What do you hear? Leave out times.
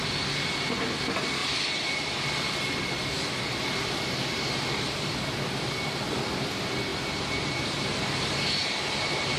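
Boeing 787-9's Rolls-Royce Trent 1000 jet engines at approach power on final approach to landing.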